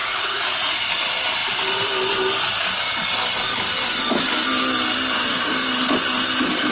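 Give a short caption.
Roomba robot vacuum running in cleaning mode.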